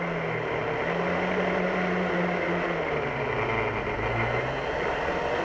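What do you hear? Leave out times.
DJI Phantom quadcopter's motors and propellers buzzing loudly in flight, heard from the GoPro mounted on the drone itself. The pitch of the buzz dips and climbs again several times as the drone manoeuvres.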